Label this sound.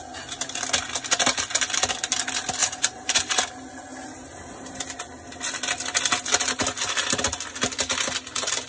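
toy vacuum cleaner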